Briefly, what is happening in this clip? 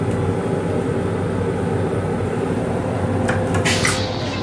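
Steady rumble and hum of a Metro-North M7 electric railcar, heard inside its small restroom.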